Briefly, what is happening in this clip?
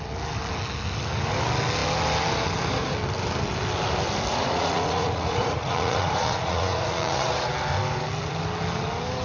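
Several demolition-derby cars' engines revving hard at once, their pitches rising and falling as they accelerate.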